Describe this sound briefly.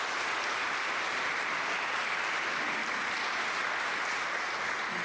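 Congregation applauding.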